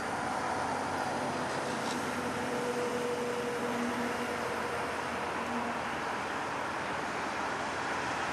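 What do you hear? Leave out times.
Diesel engines of semi-trucks running as tractor-trailers pull across a truck lot, a steady engine sound throughout.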